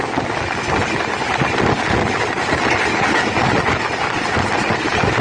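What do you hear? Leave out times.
Passenger train running on the track.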